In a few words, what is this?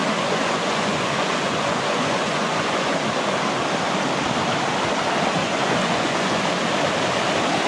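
creek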